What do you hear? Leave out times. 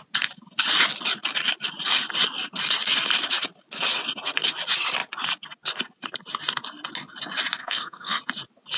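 A small sheet of origami paper being folded and creased by hand into a plum blossom: irregular crisp crackling and rustling of the paper as the petals are pressed and shaped.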